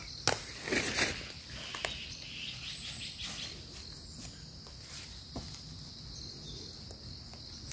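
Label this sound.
footsteps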